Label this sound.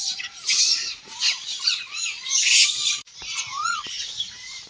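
animal calls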